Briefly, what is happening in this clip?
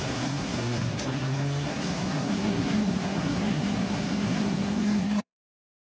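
Ship's engines running, a low hum that shifts in pitch a few times over a steady hiss; it starts and cuts off abruptly.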